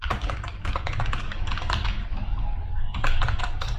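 Typing on a computer keyboard: a quick, continuous run of key clicks.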